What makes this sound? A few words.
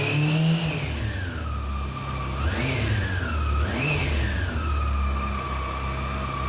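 motorcycle engine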